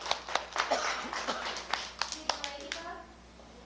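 Hand clapping, several claps a second, dying away about three seconds in, with children's voices mixed in.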